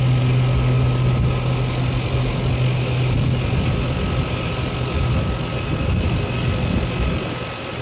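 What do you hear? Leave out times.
Cessna 180J Skywagon floatplane's piston engine and propeller at takeoff power.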